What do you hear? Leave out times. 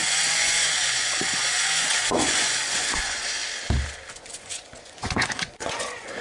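Small electric motor of a Combat Creatures toy battle robot whirring steadily.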